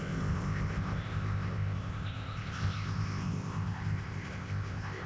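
Street traffic: the engines of passing vehicles making a steady low rumble.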